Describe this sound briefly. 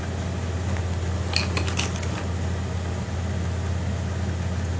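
Steady low mechanical hum with no change in pitch or level.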